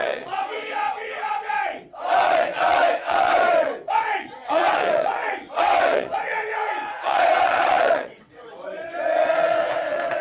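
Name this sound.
group singing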